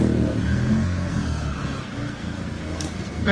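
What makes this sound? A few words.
ATV engine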